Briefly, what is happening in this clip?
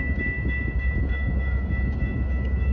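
Canadian Pacific 2816, a 4-6-4 Hudson steam locomotive, running with a steady deep rumble and irregular low thuds, over a steady high-pitched whine.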